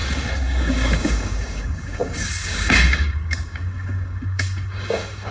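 Handling noise from a camera tripod being moved and adjusted: a low rumble with scattered light clicks and a single sharp click about two and a half seconds in.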